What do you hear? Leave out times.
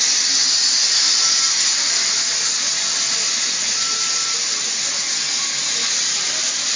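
CNC plasma cutter torch cutting 3 mm steel plate: the arc gives a steady, loud hiss that holds unbroken while the torch traces the cut.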